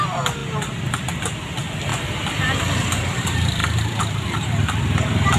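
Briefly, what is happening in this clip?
Hooves of a cart horse clip-clopping on the road as it pulls a horse-drawn cart, amid street noise.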